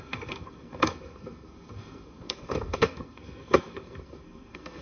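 Hinged hard-plastic top panels of a toy playset base being folded down and pressed shut by hand, giving a few separate clicks and knocks; the sharpest knock comes a little after the halfway point.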